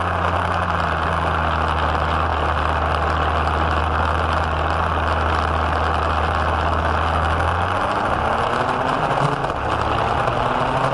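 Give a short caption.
Go-kart engine running hard as the kart laps the track, heard from a camera mounted on the kart.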